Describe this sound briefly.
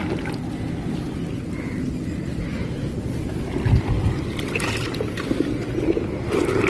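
A jute sack being squeezed and kneaded by hand in a bucket of cement slurry: irregular wet squelching and sloshing, with a couple of dull knocks.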